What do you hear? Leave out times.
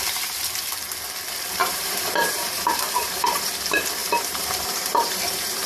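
Cooked whole green moong dal sizzling steadily as it is poured into hot ghee-fried masala in a wok.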